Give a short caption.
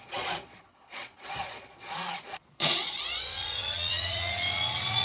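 Hands working a lipo battery into a balsa model airplane's fuselage: scraping, rubbing and small knocks in short spells.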